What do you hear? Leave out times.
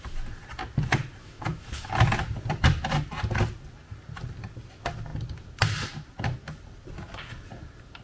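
Irregular clicks, snaps and light knocks as the bottom case of an HP Pavilion 14 laptop is pried loose with a plastic pry tool, its retaining clips letting go one by one, with occasional dull thumps from the laptop being handled on the work mat.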